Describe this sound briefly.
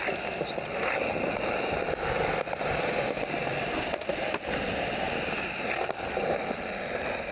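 Skateboard wheels rolling on smooth concrete: a steady rumble broken by sharp clacks from the board at irregular moments.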